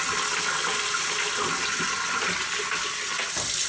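Kitchen tap running steadily, its stream splashing into a glass fishbowl and a stainless steel sink while a bristle brush scrubs inside the bowl. There are a few sharp knocks near the end.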